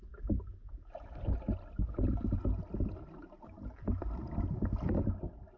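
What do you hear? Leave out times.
Muffled underwater water noise from a camera held below the surface: sloshing and gurgling with many irregular low knocks and thumps as the swimmer and camera move through the water.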